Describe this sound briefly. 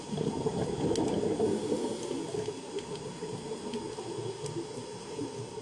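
Underwater ambience.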